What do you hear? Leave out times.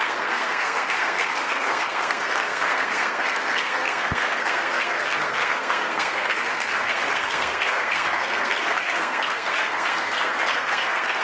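A large seated audience applauding in sustained, steady clapping.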